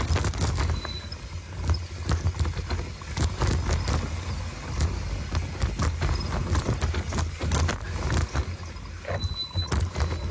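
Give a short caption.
Mountain bike ridden fast down a dirt singletrack: tyres rumbling over dirt and roots, with a constant patter of rattles and sharp clicks from the bike jolting, over steady wind buffeting on the handlebar-mounted camera.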